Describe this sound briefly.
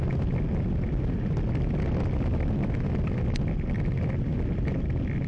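Wind buffeting the microphone of a mountain bike's action camera, mixed with the rumble of knobby tyres rolling over a gravel track.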